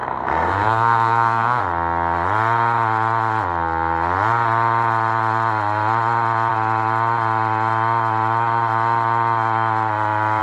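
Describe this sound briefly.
Homelite Super XL Auto two-stroke chainsaw running. It revs up and down a few times and holds a steady high speed.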